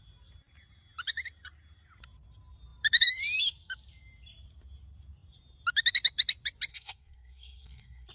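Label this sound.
monkey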